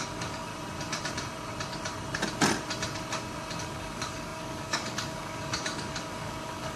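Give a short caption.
Irregular light clicking and clatter of small metal parts being handled, over a steady electrical hum from workshop machinery.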